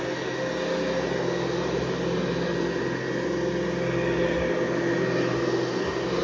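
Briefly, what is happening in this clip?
Hoover Convertible U4315 upright vacuum cleaner running steadily on a rug, with a faint high whine over the motor's hum.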